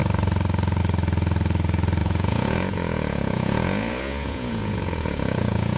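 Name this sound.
motorcycle exhaust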